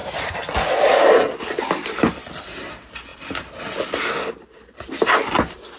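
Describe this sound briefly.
Tissue paper and sticker paper rustling and crinkling as an order box is packed and stickers are pressed on and handled, with scattered light taps and clicks.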